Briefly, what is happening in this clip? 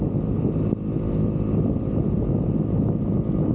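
Vespa GTV 300 scooter's single-cylinder four-stroke engine running steadily at cruising speed.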